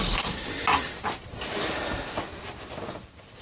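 A sharp clank and a short scraping rattle as the makeshift jack-and-stand rig is shifted, then two lighter knocks within about the next second, and much quieter after that.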